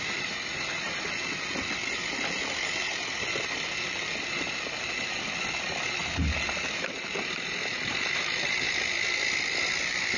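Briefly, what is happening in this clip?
Small electric motor of a battery-powered toy train whirring steadily.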